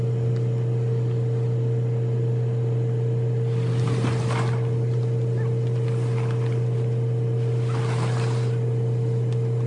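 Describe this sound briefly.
An engine running steadily at an unchanging pitch, with several brief rushes of noise over it.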